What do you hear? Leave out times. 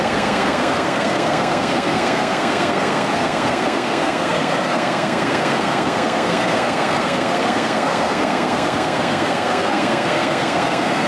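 Steady rush of a waterfall stream, fast water breaking into white water as it runs over rock.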